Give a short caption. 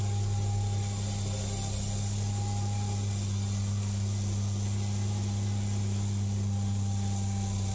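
CAT wheel loader's diesel engine and Contant snowblower attachment running hard while chewing through a snow pile: a loud, steady low drone with a hiss on top.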